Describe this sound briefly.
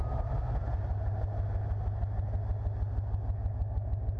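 1995 Chevy C/K 1500 pickup's engine idling steadily, with an even, fast pulsing beat.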